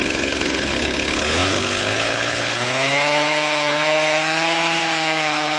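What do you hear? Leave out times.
Long-bar gas chainsaw at full throttle cutting down through a stack of cedar slabs.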